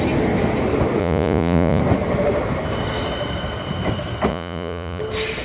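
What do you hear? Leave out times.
Suburban electric multiple-unit train running past along the platform.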